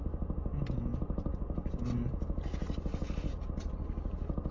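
Close-up chewing and a few sharp clicks and crinkles from a foil burger wrapper over the steady low rumble of a car engine idling.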